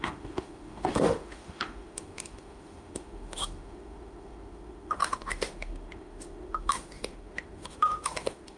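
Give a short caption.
Cardboard box and packaging of a pen-style electric nail drill being opened and handled: rustling and sliding of the box, with scattered clicks and taps as the plastic drill body and its parts are taken out.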